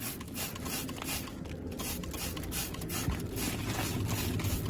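Trigger spray bottle of leak-detection solution squirted again and again onto a refrigerant line's flare fitting: short hissing spritzes, about three a second, with a brief pause midway, over a low steady hum.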